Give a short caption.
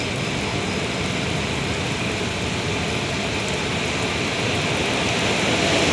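Steady hiss of heavy rain mixed with the running noise of a passenger train moving along a station platform, heard from the train's open doorway.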